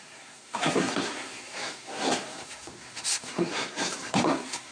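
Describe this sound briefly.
Socked feet working their way into a pair of Nike Air Max 2013 sneakers: a string of irregular rustles, scuffs and soft knocks.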